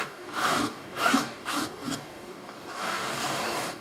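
A thumb rubbing along masking tape on a stretched canvas, pressing the tape's edge down so paint won't seep under it. It makes several short scraping strokes, then one longer stroke about three seconds in.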